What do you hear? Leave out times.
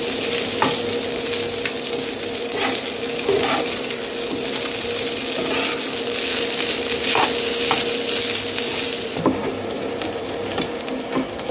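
Egg fried rice sizzling on a hot dosa tawa as it is stir-fried, tossed and scraped with a steel spatula and a wooden spatula. Frequent short scrapes and clicks of the spatulas against the pan sound over the hiss of frying, with a steady low hum underneath.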